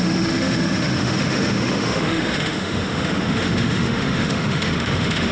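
VW 17.230 OD Euro V bus running on the move, a steady, loud mix of diesel engine and road rumble. A thin high whine slowly falls and stops about two seconds in.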